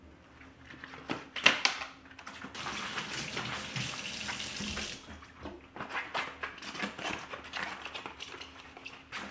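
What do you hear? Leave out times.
Washing up at a stainless steel kitchen sink: tap water running and splashing, with small clicks and knocks of things being handled. Later, quick repeated scrubbing strokes of a bristle brush on the sink around the faucet base.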